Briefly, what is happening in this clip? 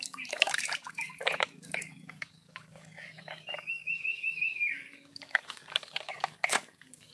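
Water pouring and splashing over plastic toy dump trucks loaded with sand and gravel, filling a truck bed, in bursts with short lulls.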